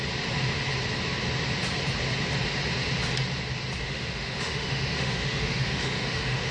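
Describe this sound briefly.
Steady whooshing drone of a computer-room air conditioner's blower running in a server room, with a low hum underneath.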